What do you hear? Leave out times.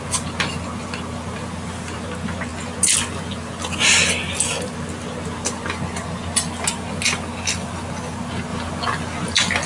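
Close-miked eating: chewing and mouth sounds with scattered sharp clicks and taps as grilled skewers and rice are handled at the table, over a steady low hum.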